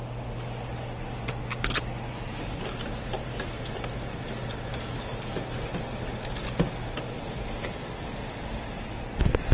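Indoor air-handler unit running, a steady low hum with a rush of air, with a few light clicks and knocks as things in the closet are moved. Near the end comes a short burst of louder knocking as the louvered closet door is handled.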